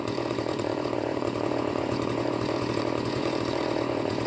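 John Deere 50V chainsaw, an Echo-built two-stroke from the early 1980s, idling steadily.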